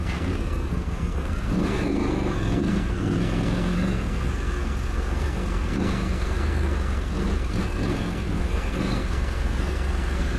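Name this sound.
motorcycle engine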